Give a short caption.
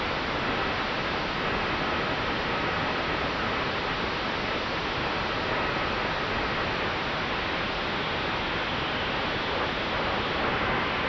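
Steady rushing wind noise over the on-board camera's microphone as the RC P-47D flies.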